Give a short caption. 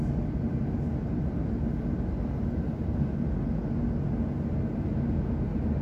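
London Overground Class 710 electric train running at speed, heard from inside the carriage: a steady low rumble and hum.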